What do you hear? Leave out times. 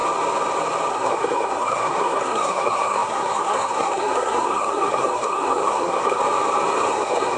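Steady roar of the propane burner heating the hot tube of a 1905 Reid two-cycle oilfield engine, before a start attempt.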